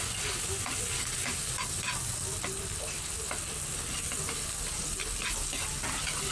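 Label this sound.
frying butter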